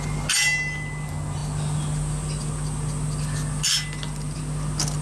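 Small metal parts of a Taipan Tyro model diesel engine clinking twice, about three seconds apart, as the engine is taken apart by hand. The first clink rings on briefly, and a fainter click follows near the end.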